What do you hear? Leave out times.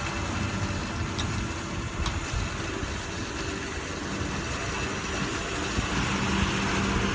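Tow truck's engine running steadily while its winch rolls an overturned SUV in a shallow canal.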